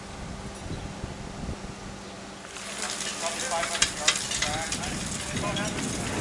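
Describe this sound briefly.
Outdoor ambience with wind on the microphone over a steady low hum.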